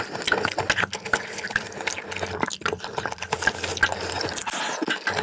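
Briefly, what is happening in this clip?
Close-miked eating of black-bean-sauce noodles and rice: wet chewing, smacking and slurping, with a dense run of clicking mouth sounds.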